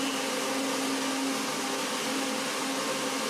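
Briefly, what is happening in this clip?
Countertop blender blending a fruit-and-greens smoothie.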